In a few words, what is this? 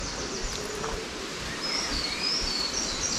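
songbird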